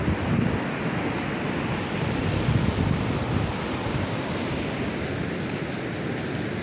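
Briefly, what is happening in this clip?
Wind buffeting the phone's microphone over the steady hiss of surf on a beach.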